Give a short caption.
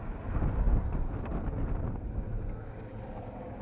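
Wind buffeting the camera's microphone as the rider's car swings around on a circling amusement-park airplane ride: a heavy low rumble that swells and eases in gusts.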